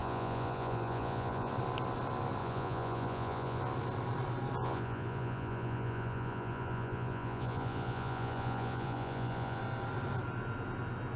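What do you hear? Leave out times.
Electrically driven ultrasonic test setup giving a steady electrical hum and buzz with hiss.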